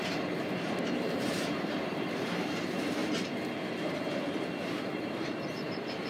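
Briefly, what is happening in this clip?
Container freight train rolling past as it slows to stop.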